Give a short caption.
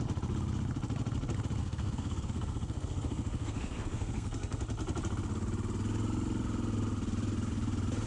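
Kawasaki KLX-230R dirt bike's single-cylinder four-stroke engine running at steady, moderate revs while riding, heard close up from the bike itself, with a few light knocks and rattles of the bike over the trail.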